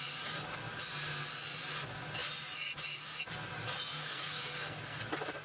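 Motor-driven wire brush wheel scouring rust off the iron parts of an old kitchen scale: a steady motor hum under a harsh scratching hiss that swells and eases as the parts are pressed to the wheel. Near the end the brushing and hum fall away.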